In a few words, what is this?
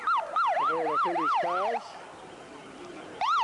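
siren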